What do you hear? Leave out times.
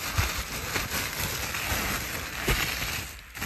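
Bubble wrap crinkling and rustling as it is handled and pulled open to unwrap a packed item.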